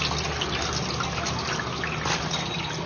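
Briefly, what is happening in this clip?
Oil sizzling and crackling steadily as pan-fried buns (shui jian bao) fry in a flat pan, over a low steady hum.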